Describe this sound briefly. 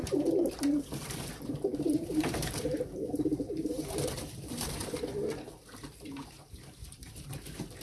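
Domestic pigeons cooing in a loft, several birds overlapping in repeated low coos, with scattered splashes and rustles from birds bathing in a water tub.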